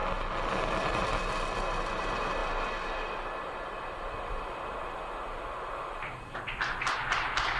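Steady rushing roar of a Falcon 9 first stage's single center Merlin 1D engine during its landing burn, easing slightly about three seconds in. From about six seconds in, a crowd's scattered claps and cheers break in.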